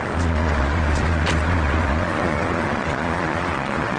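Downtown street traffic noise, with the low rumble of a heavy vehicle's engine for about two seconds, starting about half a second in.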